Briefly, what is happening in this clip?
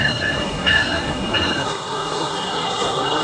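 Diesel locomotive running with a low rumble.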